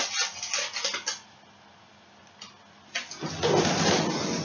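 Small clicks and knocks of things being handled on a kitchen counter, a gap of near silence, then a stretch of rustling and clatter.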